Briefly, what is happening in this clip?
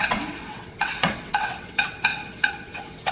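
A wooden spoon knocks and scrapes toasted rice out of a nonstick frying pan into a pot of chicken broth for congee.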